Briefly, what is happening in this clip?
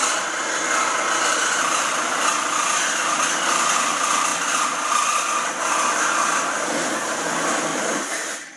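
Reciprocating saw cutting through a steel square-tube plow frame: a few short bursts.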